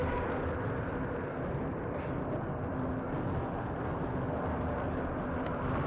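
Vintage metro train running at speed: a loud, steady rumble of wheels on rail under a steady motor whine.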